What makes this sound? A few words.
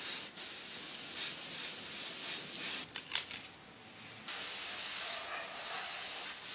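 airbrush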